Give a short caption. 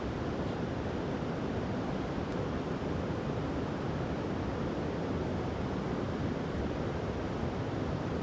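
Creek water rushing steadily, an even, unbroken noise.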